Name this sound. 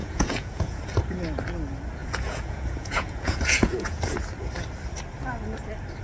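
boxing punches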